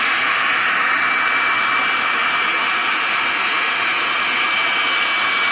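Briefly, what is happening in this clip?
Electric heat gun running steadily: a rush of blown air with a thin, steady high whine from its fan motor. It is aimed into the bearing housing of an aluminium motorcycle crankcase, heating the case so the bearings will go in.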